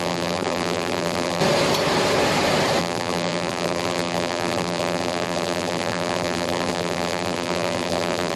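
Steady machine hum with a faint steady whine.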